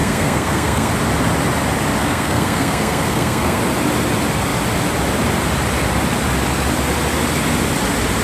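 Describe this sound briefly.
Water cascading down a stepped brick wall fountain and splashing onto the stone below, a steady rushing splash.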